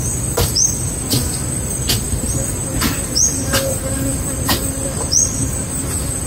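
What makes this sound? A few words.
hoe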